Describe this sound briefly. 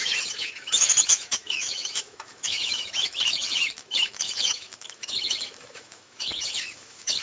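A flock of budgerigars chattering, a continuous stream of scratchy, warbling chirps.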